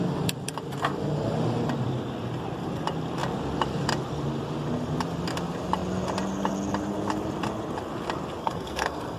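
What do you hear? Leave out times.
A motor vehicle's engine running, with a pitched hum that drifts slowly up and down, amid street noise and scattered sharp clicks.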